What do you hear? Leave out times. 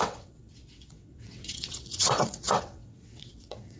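Kitchen knife slicing a green onion (Korean daepa) on a wooden cutting board in sharp single strokes.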